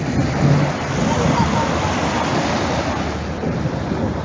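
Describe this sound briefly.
Small waves breaking and washing up a pebble beach, the surf swelling and easing as each wave comes in.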